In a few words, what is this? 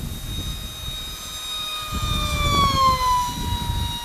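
RC airplane motor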